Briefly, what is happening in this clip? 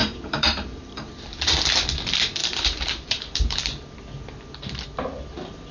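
A quick run of light clicks and taps as small glass cups are handled.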